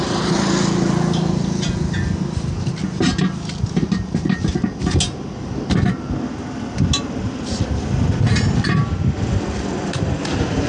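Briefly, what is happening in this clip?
Hand hammer beating on a 1000-20 truck tyre at its steel wheel rim while the tyre is fitted.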